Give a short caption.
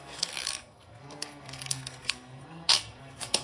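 Scattered sharp clicks and rustles of small objects being handled, with a low wavering voice underneath for much of the time.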